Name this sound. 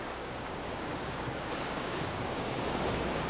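ocean waves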